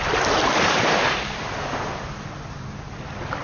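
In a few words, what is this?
ocean waves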